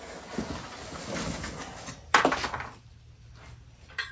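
Cardboard box rustling and scraping as a steel tractor grapple is lifted out of it, with one sharp knock a little over two seconds in.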